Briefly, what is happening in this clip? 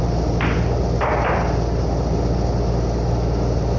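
Sharp clacks of pool balls, the cue striking the cue ball and balls knocking together.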